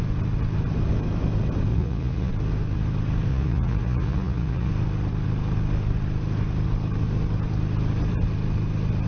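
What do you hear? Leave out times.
Motorcycle riding at a steady 70 mph on a smooth road surface, heard through a microphone inside the rider's crash helmet: wind and road noise over a steady low engine drone, with no change in speed.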